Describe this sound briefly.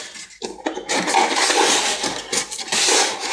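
A cardboard model-kit box being handled and its tight lid worked open: irregular scraping and rubbing of cardboard against cardboard.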